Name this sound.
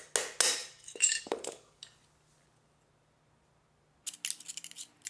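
metal scraping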